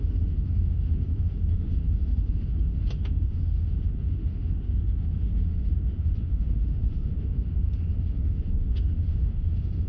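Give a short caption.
Cabin noise of an Airbus A350-900 taxiing: a steady low rumble from its Rolls-Royce Trent XWB engines at idle and its wheels rolling, with a faint steady hum over it.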